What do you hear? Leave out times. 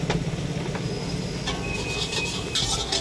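A ladle clanks and scrapes against woks in irregular strokes, over the steady rush of high-flame gas burners and the sizzle of frying.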